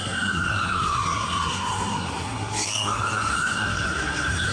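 Emergency vehicle siren in a slow wail, its pitch sliding down over about three seconds, then sweeping sharply up and climbing slowly again. A low rumble continues underneath.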